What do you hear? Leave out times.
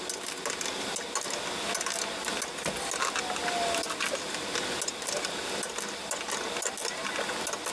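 Diagonal cutters snipping the excess wire leads of freshly soldered diodes off a circuit board.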